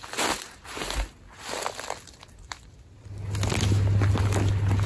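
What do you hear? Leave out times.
Footsteps of people walking through forest undergrowth, irregular crunches and snaps of twigs, needles and dry ground underfoot.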